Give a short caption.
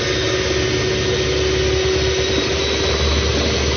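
Electric hand mixer running steadily, its motor whining as the beaters whisk eggs in a plastic bowl.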